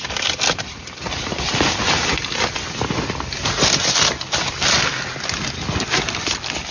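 Irregular rustling and crinkling with light clicks and knocks, as of someone moving about and handling things.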